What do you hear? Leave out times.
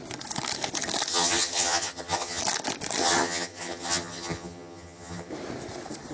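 Foil trading-card pack wrappers being torn open and crinkled by hand, in irregular bursts of crackling separated by short pauses.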